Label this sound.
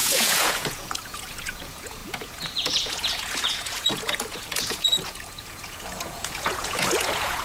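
rowboat oar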